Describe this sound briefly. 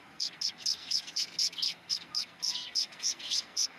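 Eurasian tree sparrows chirping.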